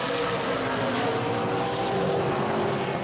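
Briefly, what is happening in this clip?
A pack of Super Late Model race cars' V8 engines running at racing speed, the engine note rising and falling as the cars pass.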